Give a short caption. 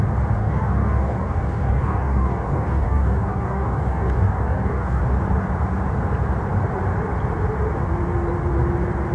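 Steady low rumble of a slow line of parade cars heard from across the water.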